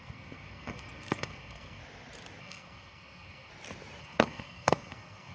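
Several sharp knocks at irregular intervals over a steady background hiss, the loudest a pair of knocks about four and four and a half seconds in.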